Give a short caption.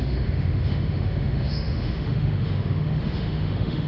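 Outdoor ambience: a steady low rumble.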